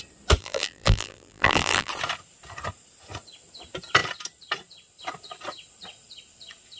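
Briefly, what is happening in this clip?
Metal shovel blade striking and scraping into rocky, stony soil in irregular sharp strokes, with loose dirt and stones falling. A steady high insect buzz, like a cicada or cricket, runs behind for stretches.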